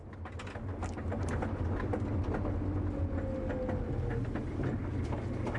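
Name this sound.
car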